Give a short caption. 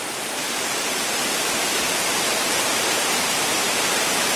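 Steady rushing of falling water from a small garden waterfall, an even hiss with no distinct splashes.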